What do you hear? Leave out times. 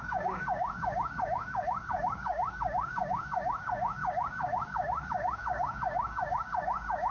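Ambulance siren on its fast yelp setting.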